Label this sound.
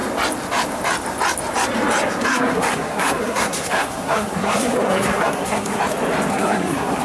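dog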